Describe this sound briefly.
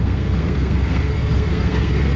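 Diesel locomotive of a 12-inch-gauge miniature railway approaching with its train of carriages: a low, steady engine drone that grows louder as it draws near.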